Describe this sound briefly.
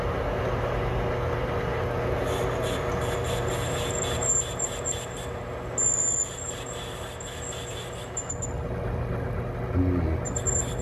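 Metal lathe running with a steady hum while a cutter takes a cut on a brass part held in a collet.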